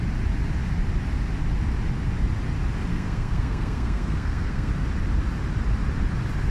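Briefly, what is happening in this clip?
Water pouring from a dam spillway into a whitewater river: a loud, steady rush with a deep rumble underneath.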